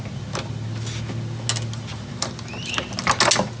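Hand crimping tool clamping a gold-plated bayonet connector onto a wire: a few scattered metallic clicks, with the loudest cluster about three and a half seconds in, over a steady low hum.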